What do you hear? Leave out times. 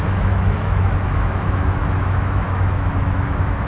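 Steady low background rumble with a constant low hum underneath, with no distinct events.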